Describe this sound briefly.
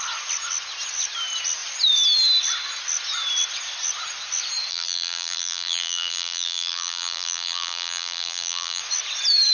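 Ambient forest soundscape.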